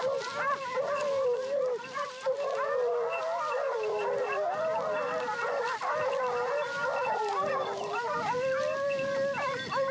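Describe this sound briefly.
A pack of Porcelaine hounds baying together in full cry, many overlapping voices without a break, as the hounds run a wild boar's trail.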